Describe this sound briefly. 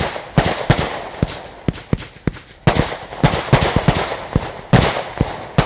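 Lesli Dezemberfest 512-shot compound fireworks cake firing a rapid, unbroken run of shots.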